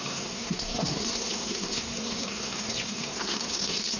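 Ultrasonic parts cleaner running with a steady hiss as it cleans parts, with a few light crinkles and clicks of a plastic parts bag being picked open by gloved fingers around a second in and near the end.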